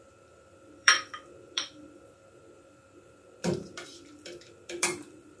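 Metal ladle knocking against a stainless steel cooking pot while scooping stew: two sharp clinks about a second in, then a run of several more knocks in the second half.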